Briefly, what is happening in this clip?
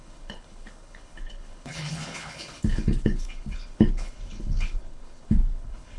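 Soft knocks and light clinks of baked tofu pockets and cherry tomatoes being set by hand onto a ceramic plate.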